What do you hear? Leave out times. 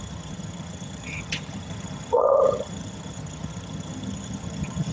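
An animal calling in short, sharp calls, singly and in quick pairs, about a dozen with irregular pauses between them.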